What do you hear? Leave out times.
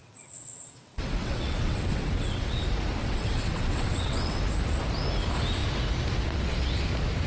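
Chopsticks stirring and clicking against a stainless steel Sierra cup over a steady outdoor noise.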